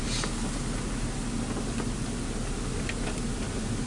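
Road noise inside a moving car's cabin: a steady low rumble of engine and tyres with a faint hum, and a few small faint clicks.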